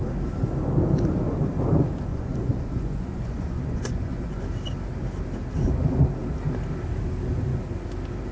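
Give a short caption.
Thunder from a supercell thunderstorm rumbling in several swells over a steady low rumble.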